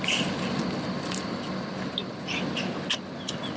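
Outdoor background noise with a steady low hum, a few brief high-pitched chirps, and a sharp click about three seconds in.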